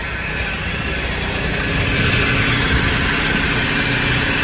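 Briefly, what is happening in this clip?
2006 Scion xB's four-cylinder engine idling steadily, heard from under the open hood.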